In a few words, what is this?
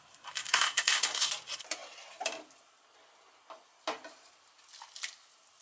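kitchen scissors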